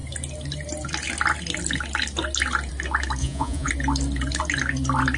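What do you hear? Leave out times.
Thin stream of fresh lemon juice pouring from a plastic tray into a ceramic mug, splashing and trickling into the liquid.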